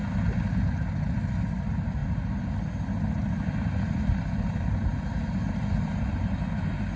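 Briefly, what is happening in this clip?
Eurocopter AS350 B2 helicopter's single turboshaft engine and rotor running steadily on the ground before lift-off.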